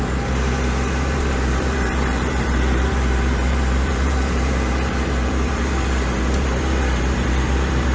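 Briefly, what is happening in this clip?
Kubota L4701 tractor's diesel engine running steadily at a constant pitch while the tractor drives through snow, heard from the operator's seat.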